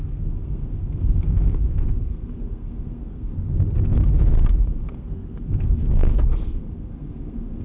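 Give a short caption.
Car driving slowly on a rough, cracked and patched road, heard from inside the cabin.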